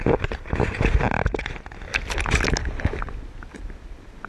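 Water splashing and sloshing against a camera held at the surface as a released fish swims off, with a dense run of sharp clicks and knocks for about three seconds. The camera then goes under and the sound drops to a quieter, duller wash.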